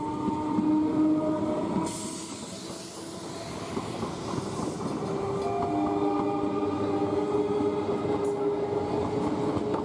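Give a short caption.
Old-model EMU electric local train passing close at speed: wheels clattering over the rails under a dense rumble, with steady whining tones, some sliding in pitch.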